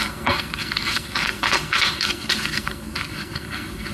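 A deck of oracle cards shuffled by hand, overhand, making a run of short card flicks and taps with one sharper snap about half a second in. The flicks thin out toward the end.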